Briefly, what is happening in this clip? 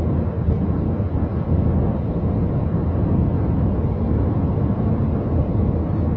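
Steady road and engine noise inside the cabin of a moving car, a deep, even rumble.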